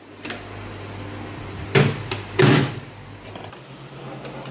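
Microwave oven door shut with two clunks, about one and a half and two and a half seconds in. Faint clicks follow from the mechanical timer dial being turned, and the oven starts humming near the end.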